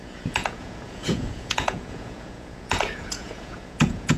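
Irregular keystrokes on a laptop keyboard: a dozen or so short taps and clicks, some in quick pairs, with pauses between them.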